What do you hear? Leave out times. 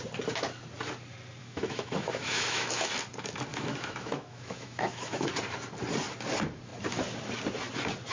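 Sneakers being packed back into a cardboard shoebox: irregular rustling, scraping and knocking of shoes against cardboard.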